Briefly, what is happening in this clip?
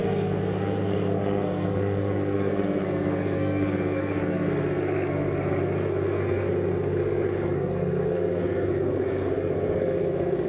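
Celebrity Millennium cruise ship passing close by.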